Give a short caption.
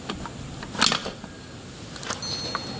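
A pry tool working on the parts inside an open engine case.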